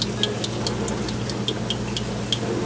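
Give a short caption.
Steady low electrical hum in a quiet kitchen.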